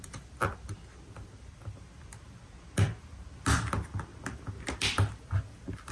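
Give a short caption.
Fingertips pressing and tapping an LED strip down onto a clear plastic file box, making irregular light taps and clicks on the thin plastic.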